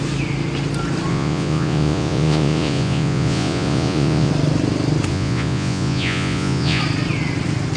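Steady low engine hum, like a motor vehicle idling, with a few short high squealing calls that fall in pitch from young long-tailed macaques.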